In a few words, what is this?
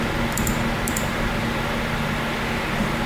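computer mouse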